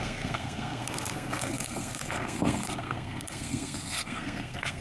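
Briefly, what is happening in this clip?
Gravel and rock crunching and clicking as a Subaru Outback creeps slowly over a rough rocky dirt track, over a faint low engine hum.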